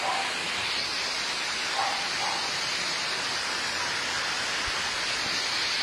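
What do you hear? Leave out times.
Steady rushing hiss of volcanic ash falling on roofs, trees and the road during an ashfall.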